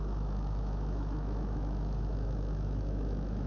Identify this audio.
Sound effects > Other mechanisms, engines, machines
Powerline Humming Loop
A loop I made from recording a humming, sizzeling Powerline. Recorded with my Tascam DR40X. Edited with heavy compression and some EQing. In the Background are noises from vehicles and some flying airplanes.